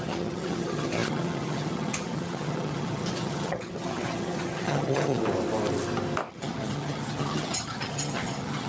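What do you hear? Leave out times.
Kitchen work sounds: scattered knocks and clatter of knives, utensils and dishes over a steady low hum of kitchen equipment.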